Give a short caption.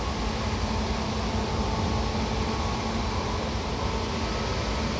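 Seibu 2000 series electric train running between stations, heard from inside the car: a steady rumble of wheels on rail with several faint steady tones from the running gear.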